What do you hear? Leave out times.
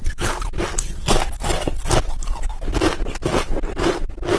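Ice coated in matcha powder being bitten and chewed, a run of loud, rapid crunches.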